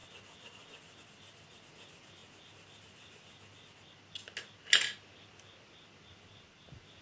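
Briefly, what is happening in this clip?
Pencil lead rubbing on drawing paper in quick, short shading strokes, faint and continuous.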